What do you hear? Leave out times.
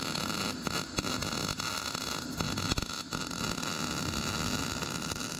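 CO2 MIG welder's arc burning steadily as it lays a bead on steel square tube: a continuous crackling hiss with many sharp pops. The current is set somewhat high for the wire speed.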